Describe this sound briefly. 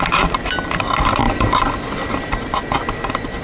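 Large cardboard shipping box being handled: flaps rustling and scraping, with many small knocks and crackles.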